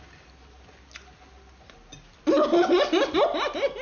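Loud laughter, a quick run of ha-ha pulses, starts about two and a half seconds in after a quiet stretch with a few faint clicks.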